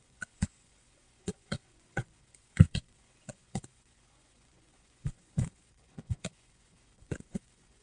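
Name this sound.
rubber-band loom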